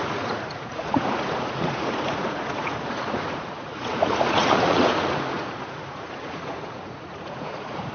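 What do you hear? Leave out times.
Sea waves breaking and washing ashore.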